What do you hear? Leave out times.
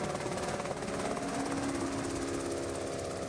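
RotorWay Exec 162F helicopter, its rotor and flat-four engine running in flight.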